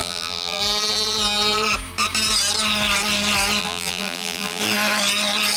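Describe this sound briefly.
Small, deliberately low-powered rotary tool with a conical burr bit grinding support marks off an SLA resin print.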